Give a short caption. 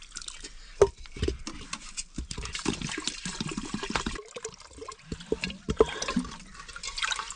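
Water splashing and pouring.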